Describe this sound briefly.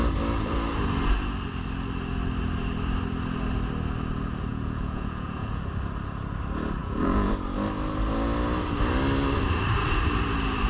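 Dirt bike engine under way, its pitch rising and falling as the throttle opens and closes, over a rattle of gravel under the tyres.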